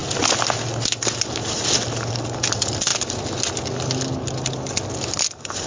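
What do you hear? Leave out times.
Dry twigs and sticks crackling and snapping as they are gathered and handled, with crunching on dry pine needles and dead leaves underfoot; the crackles come irregularly.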